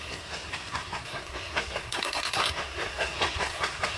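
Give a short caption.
South African Railways steam locomotive approaching with its train.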